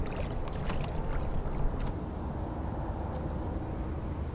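Kayak gliding across calm marsh water: a low, steady wash of water and wind noise, louder for the first two seconds, under a thin steady high insect drone.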